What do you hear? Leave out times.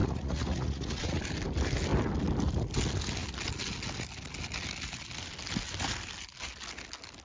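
Thin plastic shopping bags rustling and crinkling as they are handled and opened.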